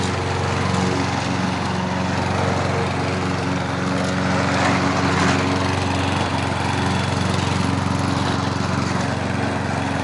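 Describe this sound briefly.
2015 Lawn-Boy walk-behind lawn mower's gas engine running steadily under load while mowing grass.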